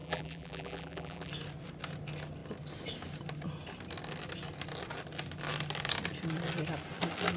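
Stiff clear plastic blister packaging being handled and pried open: irregular crackles, clicks and scrapes of the plastic, with a brief hissing scrape about two and a half seconds in.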